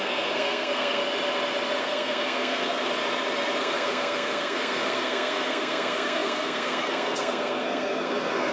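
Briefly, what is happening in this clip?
Radio-controlled model wheel loader at work: a steady engine drone under the whine of its electric motors and hydraulics, which rises and falls as it drives into the gravel pile, fills its bucket and backs away.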